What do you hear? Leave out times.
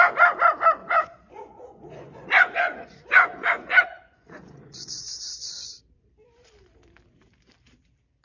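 Blue Lacy puppies barking at a longhorn in quick runs of yaps, in several bouts with pauses between.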